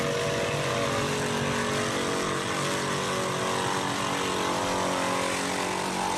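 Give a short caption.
Electric ice crusher running steadily, its motor whining over the hiss and grind of the blade shaving tube ice into snow that sprays onto a steel plate.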